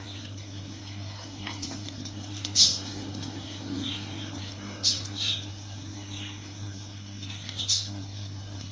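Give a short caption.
Kitten eating wet cat food from a bowl: soft wet chewing and smacking.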